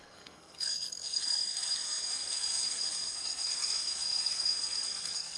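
Daiwa Revros 1000 spinning reel's drag buzzing as a hooked mahi-mahi pulls line off, starting suddenly about half a second in as a steady high whine with a hiss over it.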